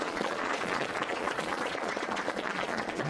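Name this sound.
applause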